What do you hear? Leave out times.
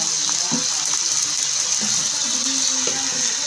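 Chopped onions and green chillies frying in oil in a steel wok, a quiet steady sizzle. A few sharp scrapes or knocks of a wooden spatula against the pan as they are stirred.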